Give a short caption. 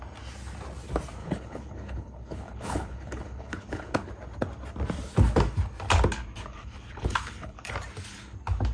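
Cardboard packaging being handled and opened: irregular scrapes, rustles and clicks of cardboard and plastic.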